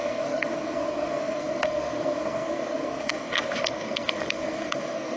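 Handling noise from a handheld camera being carried: one sharp click about one and a half seconds in, then a quick run of light taps over a faint steady background.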